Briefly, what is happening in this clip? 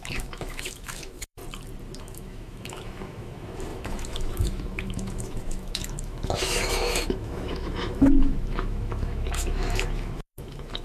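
Fingers squishing and mixing rice into oily goat curry on a steel plate: a run of wet, sticky squelches and small clicks.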